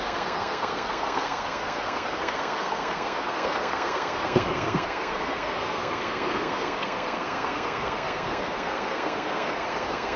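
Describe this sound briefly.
River water rushing steadily over a shallow rocky bed.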